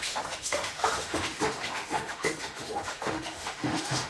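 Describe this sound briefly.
Water sloshing and splashing in a small bathroom basin around a cat sitting in it, made of many small, close-spaced splashes and drips.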